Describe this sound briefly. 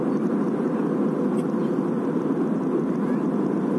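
Airbus A320-family airliner cabin noise during the climb after take-off: a steady, loud, low rush of jet engines and airflow that does not change.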